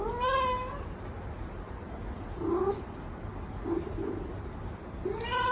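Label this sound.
cat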